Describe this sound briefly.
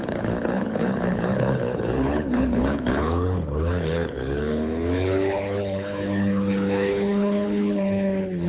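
Propeller-driven RC model airplane's motor and propeller buzzing through low aerobatic passes, the pitch sliding up and down as it passes and turns.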